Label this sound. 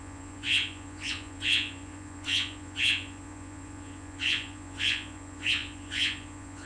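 budgie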